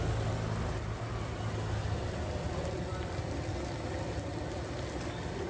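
Steady roar of a gas wok burner firing under a wok of fried rice, with a low hum and street traffic behind it.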